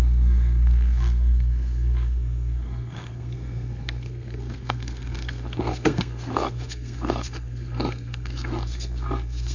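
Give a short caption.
Packed cornstarch being crunched and broken up, with many short, crisp crackles.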